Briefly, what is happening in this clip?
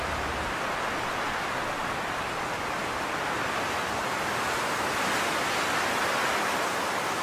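Steady, even hiss of background noise, with no distinct strokes or clicks.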